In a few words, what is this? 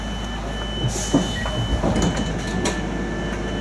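train door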